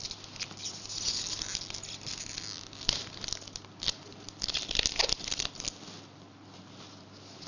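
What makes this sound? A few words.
booster pack wrapper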